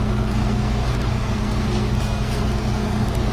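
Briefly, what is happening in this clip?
Occasional clicks and taps of a knife against a cutting board and plate as cut chicken thighs are moved onto a plate of rice, over a steady low machine hum.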